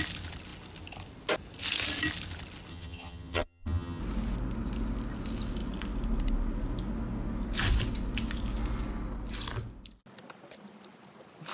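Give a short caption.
Hands pressing and squeezing slime, giving irregular bursts of crackling and squelching. A low steady hum runs under some stretches, and the sound breaks off and changes at several cuts between slimes.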